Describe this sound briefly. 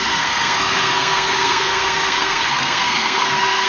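Carpet-extraction floor wand drawing suction across the carpet during hot-water extraction.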